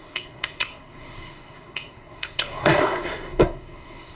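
A few light clicks of buttons being pressed on a hobby lipo charger, then louder clacks and clinks as the battery pack and its connectors are handled on the tabletop. The loudest knock comes about three seconds in, with more near the end.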